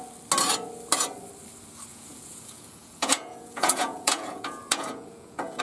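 Stainless steel spatulas scraping and clacking on the steel top of a Blackstone griddle while tossing sliced steak, onions, peppers and mushrooms: three strokes, a short pause, then a quick run of strokes.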